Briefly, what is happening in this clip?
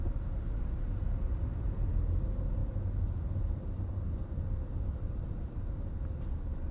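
Steady low rumble of a car driving on city streets: engine and tyre road noise with surrounding traffic.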